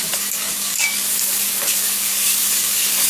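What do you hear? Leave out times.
Wire whisk stirring a simmering flour-and-stock gravy in a metal skillet: a steady sizzle with the whisk scraping and clicking against the pan.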